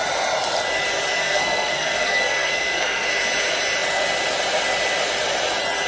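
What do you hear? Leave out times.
Embossing heat gun blowing steadily, a rushing hiss with a thin high whine from its fan.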